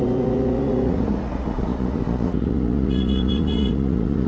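Motorcycle engine heard from the rider's seat, running steadily, then dropping in pitch about a second in as the bike slows and settling into a lower, even running. A few short high beeps sound partway through.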